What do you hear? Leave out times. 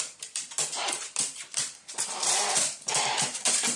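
A pet crow crinkling and pecking a paper balloon in quick, irregular bursts of crackling and rustling.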